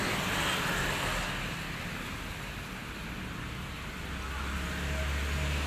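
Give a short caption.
Passing road traffic.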